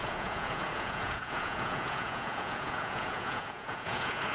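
Heavy hail falling: a dense, steady clatter of hailstones striking the roof and the ground.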